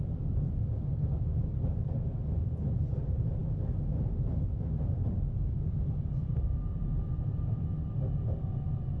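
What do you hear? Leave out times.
Running sound of a JR Kyushu 817 series electric train heard from inside the carriage: a steady low rumble of wheels on rail.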